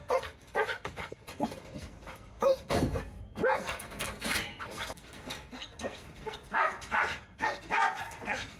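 Caged dogs barking in short, irregular barks of uneven loudness, the loudest about three and a half seconds in.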